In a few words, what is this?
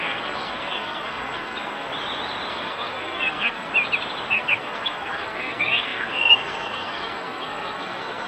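birds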